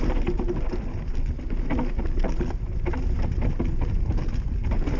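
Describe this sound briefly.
Giant Reign full-suspension enduro mountain bike ridden down a steep, rocky dirt trail: tyres crunching over loose stones and dirt, with a continuous clatter of knocks and rattles from the bike as it goes over rocks.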